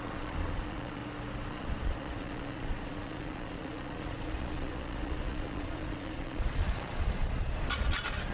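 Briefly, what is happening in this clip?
Street-food griddle stall at work: a steady low mechanical hum under light clatter of metal utensils.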